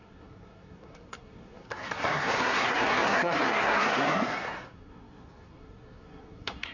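Snooker shots: the sharp click of a cue on the cue ball and of balls striking one another at the start, then audience applause lasting about three seconds. Another shot near the end gives two more clicks, cue on cue ball and then the ball contact.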